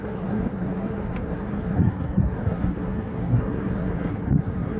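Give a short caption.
Road noise inside a moving car: a steady low hum with rushing wind, broken by a few short thumps.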